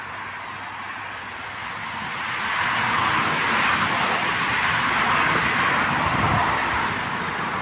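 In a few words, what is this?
road traffic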